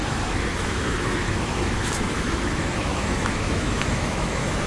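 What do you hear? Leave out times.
Steady outdoor rushing noise, heaviest in the low end, with a few faint ticks.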